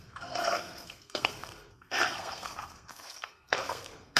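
A hand squishing and mixing raw mutton pieces through a yogurt and spice-paste marinade in a pan: a run of irregular wet squelches.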